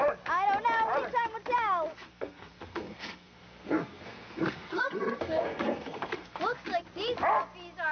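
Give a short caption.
Two Doberman dogs play-fighting, barking and yipping over and over in short calls.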